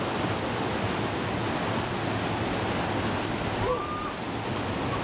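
A cascading waterfall: white water pouring over tiers of rock in a loud, steady rush.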